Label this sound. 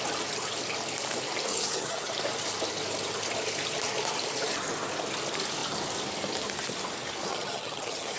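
water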